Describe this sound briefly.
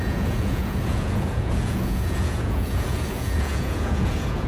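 Loaded coal hopper cars of a freight train rolling past close by, with steady, unbroken wheel-on-rail noise.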